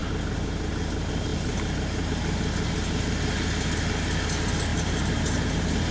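Tractor running steadily while pulling a trailed mower through standing grass, the engine and mower drone slowly getting louder as the machine approaches.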